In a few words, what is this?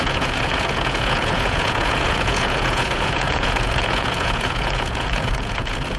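car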